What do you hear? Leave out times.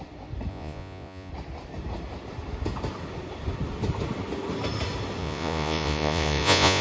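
JR 115-series electric train passing close by, its wheels clattering rhythmically over the rail joints.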